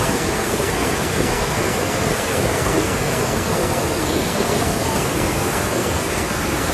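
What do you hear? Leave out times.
Banias Stream rushing over rocks in whitewater rapids: a steady, even rush of fast-flowing water.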